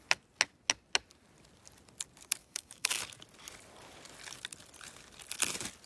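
Five quick hammer taps on a small chisel driven into a chaga conk on a birch trunk, about three a second. Then the crumbly chaga crunches and tears as a chunk is pried and pulled away by hand, louder near the end.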